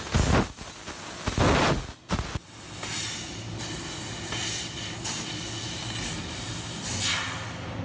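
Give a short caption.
Laser tube cutting machine.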